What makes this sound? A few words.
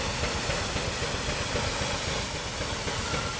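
steam engine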